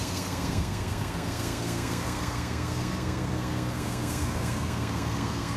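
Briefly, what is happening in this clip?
Kobelco hydraulic excavator's diesel engine running as the machine travels under its own power.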